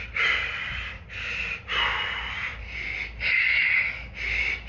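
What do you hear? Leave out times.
A man breathing hard through a set of dumbbell reps.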